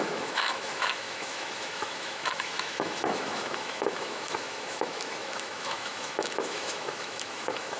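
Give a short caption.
Distant fireworks display: shells bursting in irregular bangs, about fifteen over the stretch, some trailing a short echo.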